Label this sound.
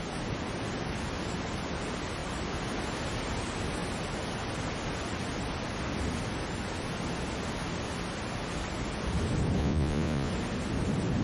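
wind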